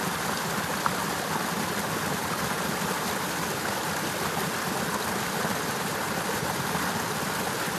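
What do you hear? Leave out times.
Partly frozen river flowing steadily, an even, unbroken rush of running water.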